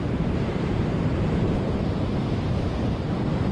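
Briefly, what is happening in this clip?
Ocean surf breaking and washing up a sandy beach, mixed with wind buffeting the microphone.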